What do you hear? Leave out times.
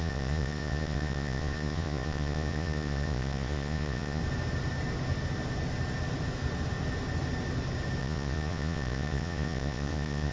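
Scania L94UB bus engine idling steadily, heard inside the passenger cabin as a constant low hum with a thin, steady high whine over it.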